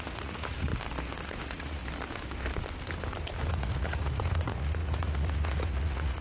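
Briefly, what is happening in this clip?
Rain falling on an open umbrella overhead, a dense, irregular run of sharp ticks, over a steady low rumble.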